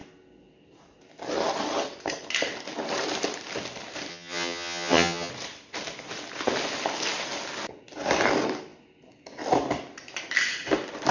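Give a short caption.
Cardboard box and plastic packaging being torn open and handled on a countertop: irregular rustling, tearing and crinkling, with short knocks as items are moved and set down.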